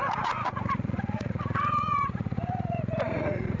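Motorcycle engine running steadily at low speed, a constant even pulsing throughout, with a few short voice sounds over it.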